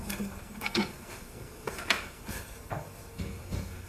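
Small clicks and knocks of a Phillips screwdriver turning a screw out of a wooden housing, then the tool and screw being put down, with a sharp knock about four seconds in.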